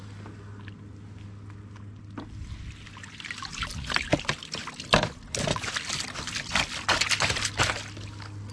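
Water splashing and pouring as a landing net with a perch in it is lifted from the lake beside a kayak. The water streams and drips off the net in a busy run of splashes from about three and a half seconds in, over a steady low hum.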